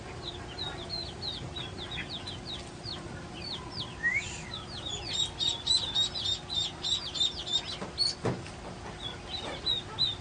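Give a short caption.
Newly hatched chicks peeping continuously in short, high chirps that fall in pitch.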